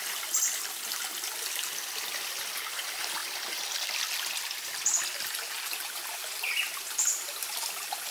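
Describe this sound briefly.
Shallow rocky forest stream trickling, a steady water sound.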